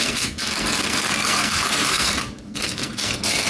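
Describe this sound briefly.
Aluminium foil crinkling and crumpling as hands fold and press it around a whole fish to wrap it. It comes in irregular bursts with short pauses.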